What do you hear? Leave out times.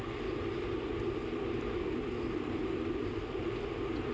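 Steady rush of wind and tyre noise on a bicycle-mounted camera moving at about 40 km/h in a pack of road cyclists, with a low rumble and no pauses.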